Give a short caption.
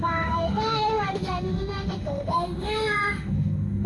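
A young child singing in drawn-out, held notes.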